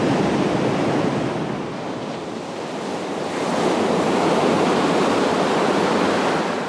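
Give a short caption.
Ocean waves washing in a steady rush of surf.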